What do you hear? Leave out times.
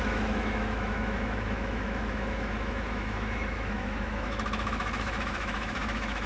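Tractor engine running steadily while pulling a trailed boom sprayer across a field. The sound changes abruptly several times between shots.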